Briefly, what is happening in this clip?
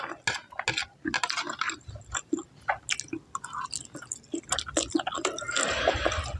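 Close-miked chewing of a mouthful of spicy instant noodles, with many wet mouth clicks and smacks.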